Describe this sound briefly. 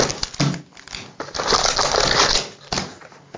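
Plastic shrink wrap being torn off trading-card hobby boxes and crinkled, in a series of rustling, tearing bursts with short pauses between them.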